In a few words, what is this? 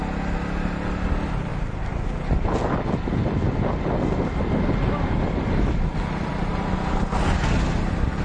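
motorcycle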